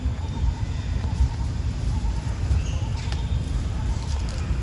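Forest ambience: a steady low rumble, with a faint repeating call and a few short high chirps about three seconds in and again near the end.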